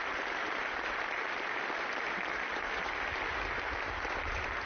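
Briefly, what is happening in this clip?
Audience applauding.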